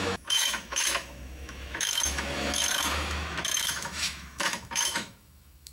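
Socket ratchet clicking in about eight short runs as the front brake caliper bolts are turned in, stopping about a second before the end.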